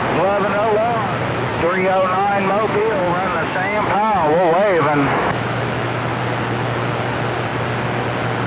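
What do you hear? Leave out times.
CB radio receiver giving loud, steady static hiss with a low hum, as on an open carrier.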